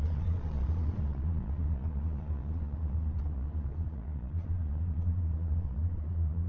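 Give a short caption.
Road noise inside a moving car's cabin: a steady low rumble of engine and tyres, with a few faint ticks.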